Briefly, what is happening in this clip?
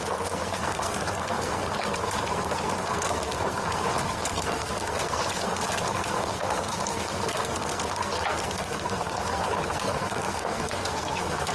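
Steady rain hiss mixed with a crackling wood fire.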